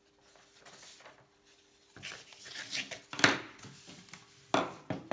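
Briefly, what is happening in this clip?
Paper rustling and crinkling as a sheet of printing paper is wrapped by hand around a steel bicycle seat post.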